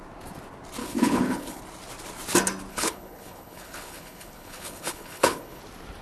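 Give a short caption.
Handling sounds at a dog-waste bag dispenser: a rustle and a few sharp clicks and knocks as a plastic bag is pulled from it, spaced by quiet stretches.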